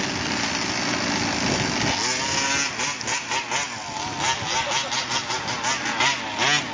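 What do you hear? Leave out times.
Small two-stroke petrol engine of an HPI Baja RC buggy running steadily.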